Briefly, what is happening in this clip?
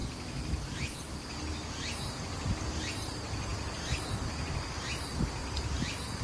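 Forest ambience.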